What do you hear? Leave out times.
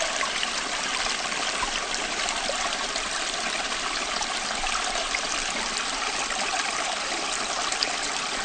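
Steady running water, like a trickling stream, even and unbroken throughout.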